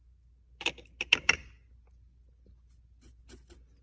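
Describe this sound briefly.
Stiff brush scrubbing dark weathering color onto a hydrocal plaster model street: several bursts of quick, short scratchy strokes.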